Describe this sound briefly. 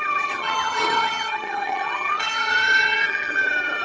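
Several emergency-vehicle sirens sounding at once.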